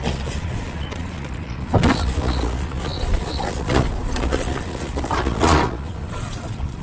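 Bags and camping gear bumped and set down in a car's hatchback cargo area: four dull knocks about two seconds apart, the loudest near the end.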